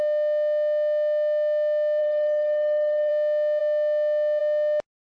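Broadcast test-card tone: a single steady tone held for about five seconds, cutting off suddenly.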